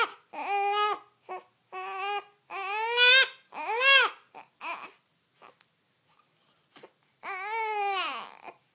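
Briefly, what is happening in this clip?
Two-week-old newborn crying: a few faint whimpers.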